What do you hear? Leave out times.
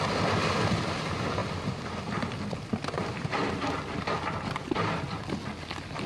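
Lonking hydraulic excavator's diesel engine running under load while its bucket scrapes at a rock face, with loose rock crunching and clattering down the slope.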